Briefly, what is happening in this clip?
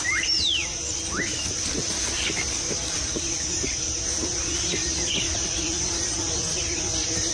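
Rainforest ambience: a steady high insect drone with scattered bird chirps.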